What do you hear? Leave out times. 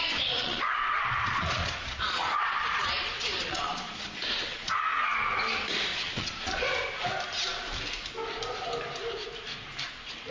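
Dogs at play, giving short yips and barks.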